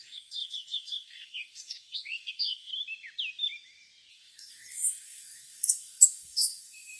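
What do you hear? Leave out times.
Tui singing: phrases of ringing notes and quick pitch glides with pauses between them.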